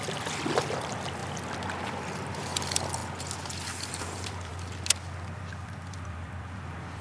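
Water sloshing around a kayak over a steady low rumble, with a brief rising swish about half a second in and a few sharp clicks from handled fishing gear.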